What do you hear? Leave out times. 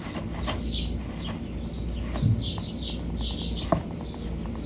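Hamster burrowing under wood-shaving bedding: faint, continuous rustling and crackling of the shavings.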